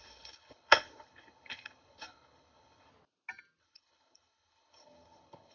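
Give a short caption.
Kitchen handling sounds at a steamer pot.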